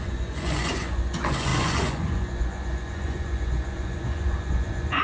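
Sheer fabric rustling twice in quick succession as someone shifts on the bed, then a short, high, wavering whine near the end.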